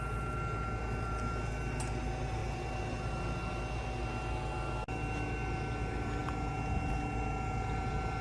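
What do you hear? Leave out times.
Truck-mounted hydraulic skid running, a steady hum with a constant high whine, as it lowers an electric submersible pump into a well.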